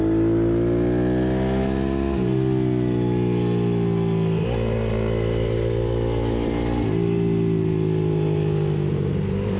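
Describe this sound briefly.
Pit bike's small single-cylinder four-stroke engine being ridden hard around a track.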